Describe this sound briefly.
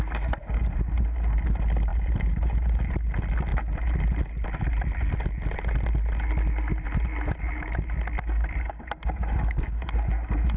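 Mountain bike riding over a rough, grassy trail, heard through a camera carried on the ride: a loud, steady rumble of wind buffeting and jolting on the microphone, with tyre and rattle noise.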